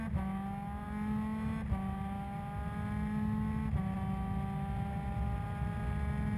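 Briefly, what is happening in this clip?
A 250 cc two-stroke twin-cylinder PVP superkart engine at full throttle, its pitch climbing again and again through a string of quick gear changes.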